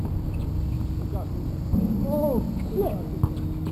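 Outdoor basketball play: a basketball bounces on the court with a sharp thud about three and a half seconds in, over players' distant voices and short calls.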